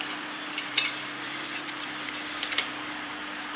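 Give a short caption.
Metal parts and tools clinking as a shuttleless wire mesh weaving loom is assembled by hand, over a steady workshop hum.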